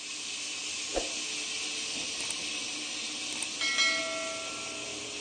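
Horizontal band sawmill running, its blade giving a steady high hiss through a log on the trolley carriage over a low motor hum. A single knock comes about half a second in, and a short metallic ring sounds about three and a half seconds in and fades within a second.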